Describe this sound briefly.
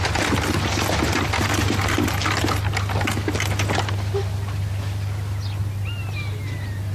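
Firing squad readying its flintlock muskets.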